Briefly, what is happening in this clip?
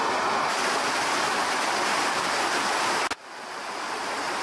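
Shallow mountain stream running over rocks, a steady rush of water.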